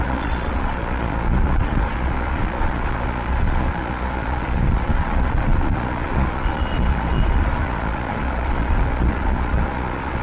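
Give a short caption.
Steady low rumbling background noise picked up by an open microphone, with irregular low thumps scattered through it.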